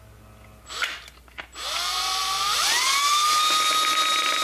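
Cordless drill spinning up about two seconds in, its whine rising in pitch and then holding steady, with the bit turning through the drilled hole in the bottom of a tin can. A light click comes about a second in.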